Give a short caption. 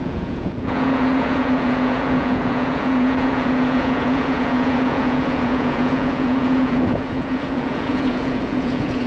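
Steady drone of a large car ferry's engines heard from its open deck.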